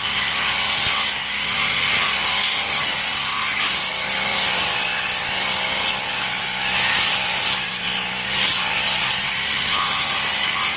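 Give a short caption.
Backpack brush cutter's two-stroke engine running hard while its cutting head slashes through grass and weeds. The engine note swells and dips repeatedly as the head sweeps into and out of the vegetation.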